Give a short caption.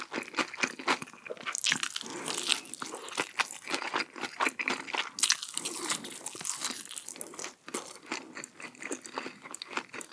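A person biting and chewing crunchy food close to the microphone, with dense, irregular crackling crunches throughout.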